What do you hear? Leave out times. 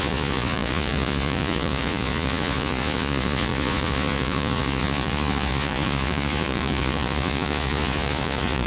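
Coconut husk decorticator (coir fibre shredding machine) running loud and steady, its rotor shredding husks into fibre with a dense, continuous clatter over a steady low hum.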